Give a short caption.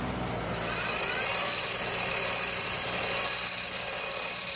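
Hasatsan H 4000 tractor-mounted tree shaker vibrating an olive tree: a steady loud mechanical rattle and hum from the shaker head and machine, with the shaken branches rustling.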